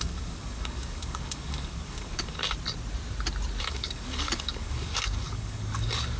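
Chewing a bite of a peppermint brownie cake pop: scattered small clicks and soft crunches of the mouth at work, over a low steady rumble inside the car.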